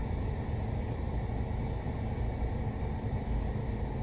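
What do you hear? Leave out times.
Steady low rumble of a car idling, heard from inside the cabin.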